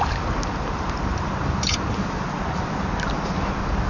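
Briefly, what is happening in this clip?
Shallow river running past in a steady rush of water, with a handful of short, sharp ticks scattered irregularly through it.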